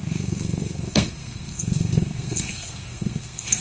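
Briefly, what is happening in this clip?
Domestic cat purring while being stroked, a low rumble that swells and fades with each breath, with a few sharp clicks over it.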